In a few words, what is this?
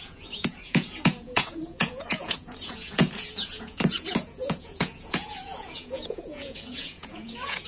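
snail shell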